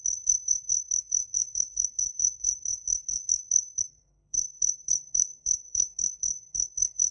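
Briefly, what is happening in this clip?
Cricket chirping.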